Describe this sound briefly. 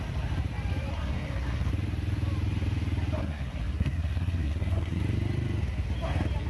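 Small motorcycle engines running steadily at low speed in a dense, slow-moving crowd of bikes, with people's voices mixed in.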